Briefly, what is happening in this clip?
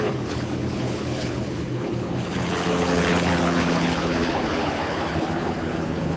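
Mercury Racing 300R outboard on a Velocity race boat, running hard at speed with a steady engine note over water and spray noise.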